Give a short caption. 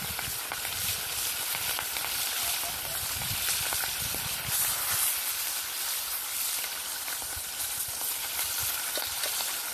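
Fish, mutton snapper, frying in hot oil in a black pot, a steady sizzle.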